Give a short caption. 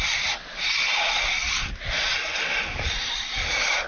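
Spinning reel being cranked in repeated spells as a hooked fish is reeled in, with some rod-handling noise.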